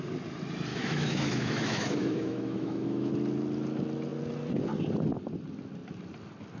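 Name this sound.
motorcycle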